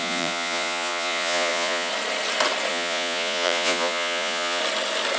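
iLife V5s Pro robot vacuum running across a tiled floor: a steady motor whir with a faint held tone, and a few sharp clicks over it.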